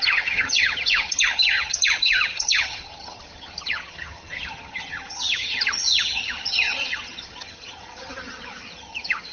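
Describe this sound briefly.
Baya weaver chattering.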